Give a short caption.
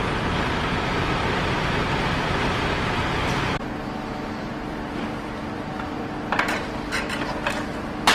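A fire engine's engine running steadily and loudly, driving the pump that feeds the hoses.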